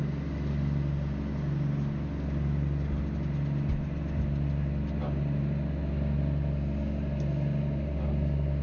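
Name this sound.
engine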